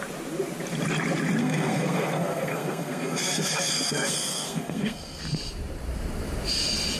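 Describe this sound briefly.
Scuba diver breathing through a regulator underwater: a hiss on each inhale.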